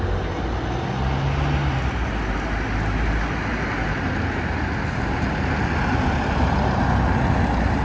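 Steady hum of road traffic, an even wash of car and tyre noise with a low rumble underneath.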